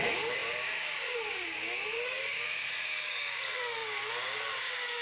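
Electric rotary polisher with a buffing bonnet spinning up and running, its motor whine rising quickly at the start. The pitch sags twice as buffing compound is pressed onto the spinning pad and loads the motor.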